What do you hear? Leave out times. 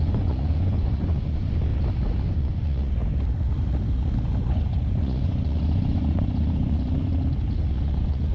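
A 2017 Harley-Davidson Low Rider S's V-twin engine running steadily while the bike is ridden down the road.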